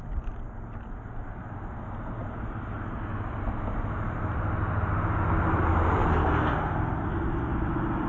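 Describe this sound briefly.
Road traffic passing on a bridge.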